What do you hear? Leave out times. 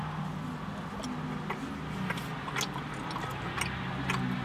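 A person chewing a bite of a chocolate chip brownie-cookie, with scattered small, irregular mouth clicks and smacks.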